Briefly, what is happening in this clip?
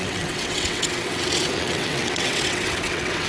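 Toy electric train running on plastic track: a steady hum from its small motor and running gear, with a few faint clicks and a few low thumps.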